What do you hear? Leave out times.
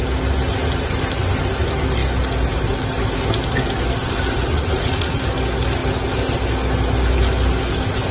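Spring rolls frying in hot oil: a steady sizzle throughout, with a few sharp clicks.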